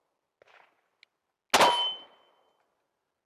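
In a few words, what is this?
pistol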